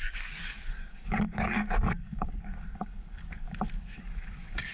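A small hand garden tool digging into soil and dead leaves: a run of irregular scrapes and knocks, thickest from about a second and a half to two seconds in.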